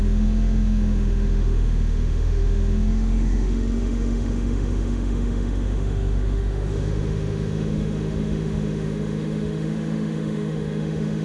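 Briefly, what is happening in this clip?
A ute's engine running as it moves slowly across a paddock, a steady low rumble whose pitch rises and falls a little with the engine's speed.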